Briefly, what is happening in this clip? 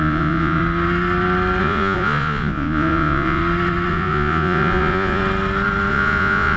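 Sportbike engine heard from the bike's own onboard camera at track speed, its note climbing and falling with the throttle over steady wind noise.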